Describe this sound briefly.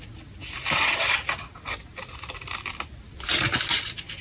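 Scissors trimming paper.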